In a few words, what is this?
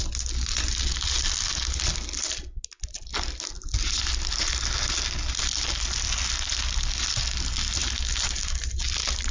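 slime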